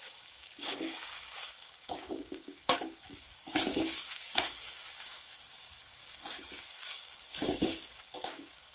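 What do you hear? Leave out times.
Metal spatula stirring and tossing vegetable fried rice in a metal kadai.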